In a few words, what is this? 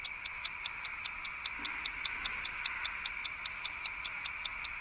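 clock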